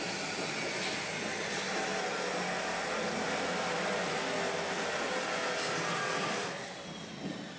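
A steady rushing noise with no pitch. It holds level for almost seven seconds, then drops away fairly suddenly about a second before the end.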